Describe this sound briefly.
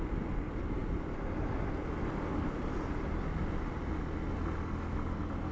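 Motorcycle engine running at a steady cruising speed along with road noise, with no revving or shifting heard.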